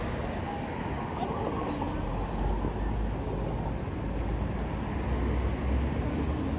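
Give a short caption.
Road traffic.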